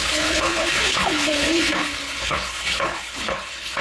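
Chicken and brown rice sizzling in a pan while a wooden spoon stirs them, knocking against the pan about twice a second.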